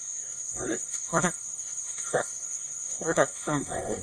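Steady high-pitched drone of insects, unbroken throughout. Short spoken phrases from a man's voice come in over it about a second in and again near the end.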